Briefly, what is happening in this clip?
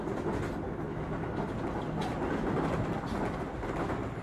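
Onboard running sound of a Keio 8000 series electric train with Hitachi SiC VVVF inverters: wheels rumbling on the rails under a faint traction-motor whine that slowly glides in pitch.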